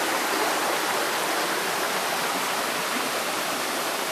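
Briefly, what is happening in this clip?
Steady rush of a small waterfall cascading over rocks, an even hiss with little deep rumble.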